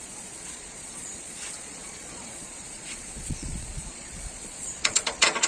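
A quick run of sharp metallic clicks and scrapes, a hand tool worked against the sheet-metal cover of a Greaves power tiller, bunched into less than a second about four and a half seconds in, with softer handling knocks around it.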